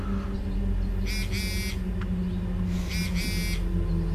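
Two incoming text-message alert tones from a phone, about a second and a half apart, each a brief high-pitched chiming pattern, over a low steady hum.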